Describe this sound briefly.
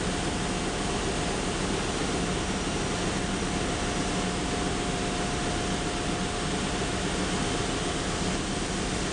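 Ship's engine-room machinery noise: a steady drone with a constant high whine running through it.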